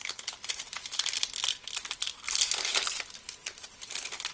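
Plastic trading-card pack wrapper crinkling and tearing as it is opened by hand: a run of quick crackles, loudest about two and a half seconds in.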